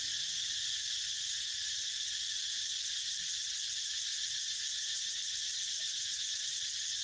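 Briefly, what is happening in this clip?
Dense, steady, high-pitched insect chorus with no breaks or rhythm.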